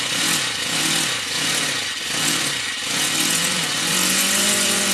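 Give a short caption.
OS FS-60 four-stroke glow model aircraft engine running on new main bearings and turning a 12x6 nylon propeller. Its speed wavers up and down rapidly and repeatedly.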